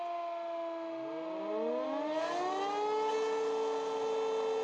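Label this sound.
siren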